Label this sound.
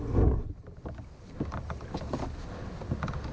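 wind noise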